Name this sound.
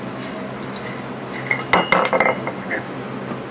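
hammer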